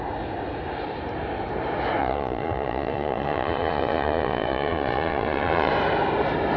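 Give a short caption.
Pilatus PC-12 NG's single Pratt & Whitney PT6A-67P turboprop engine and propeller on landing approach, a steady rushing engine sound growing steadily louder as the aircraft comes nearer.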